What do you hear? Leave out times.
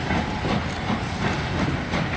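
A steam locomotive hauling a goods train away under load.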